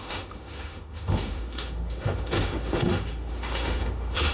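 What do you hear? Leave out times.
Packaging and parts being handled: rustling with several sharp clicks and knocks.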